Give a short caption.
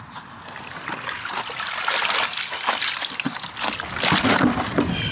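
Pond water and mud trickling and splashing as a black plastic dustbin-lid mini pond is lifted out of the wet ground and tipped.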